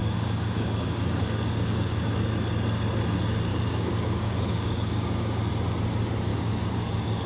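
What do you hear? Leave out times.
Someca combine harvester running under load, its engine humming steadily while the belt-driven header and threshing drum work through dried sunflower heads.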